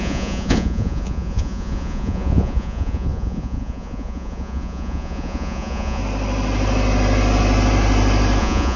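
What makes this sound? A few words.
diesel engine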